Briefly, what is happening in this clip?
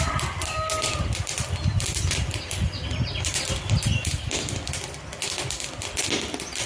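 Wood campfire crackling, with many sharp irregular snaps and pops over a low, uneven rumble of flame.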